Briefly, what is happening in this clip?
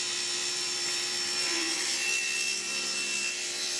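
SawStop table saw running with its blade cutting through a thin hickory runner strip, a shallow rip cut with the sacrificial push stick fed through the blade as well. The sound is a steady whine and hiss with no break.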